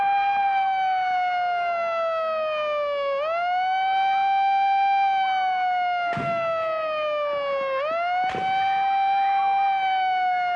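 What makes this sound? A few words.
siren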